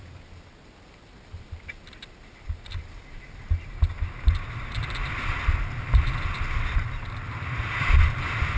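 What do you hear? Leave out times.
Downhill mountain bike ride heard from a helmet-mounted camera.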